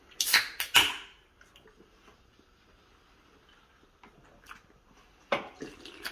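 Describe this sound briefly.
A person eating: quiet chewing and mouth sounds with scattered light clicks and knocks.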